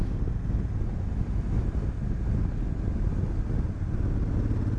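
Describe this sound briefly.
Honda Africa Twin DCT's parallel-twin engine running steadily at a cruise, with wind rushing on the microphone.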